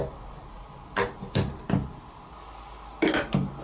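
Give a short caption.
Chunky plastic toy building bricks being handled and pressed together onto a baseplate: a string of irregular sharp clicks and knocks.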